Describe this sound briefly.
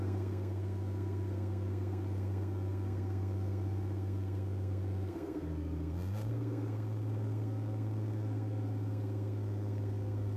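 Perkins 6.372 six-cylinder diesel engine running on a test stand.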